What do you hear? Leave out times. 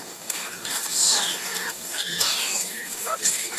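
A litter of week-old kittens mewing.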